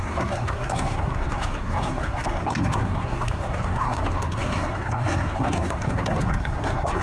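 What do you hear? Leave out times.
Water trickling and gurgling close beside a boat, an unbroken run of small irregular splashes and drips over a low steady hum.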